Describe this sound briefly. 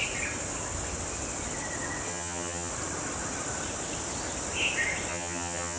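Steady, high-pitched drone of insects, with scattered bird calls over it: short chirps and a string of brief whistled notes.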